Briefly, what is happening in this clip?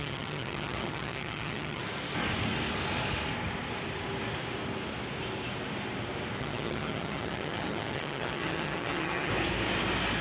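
Jet airliner engine noise.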